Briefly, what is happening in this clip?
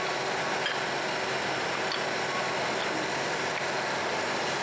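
Steady, loud drone of workshop machinery with a faint low hum.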